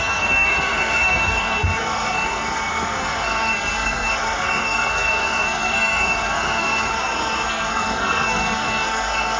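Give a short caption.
Cordless battery-powered hot air gun running steadily, its fan blowing air with a constant rush and a steady high whine.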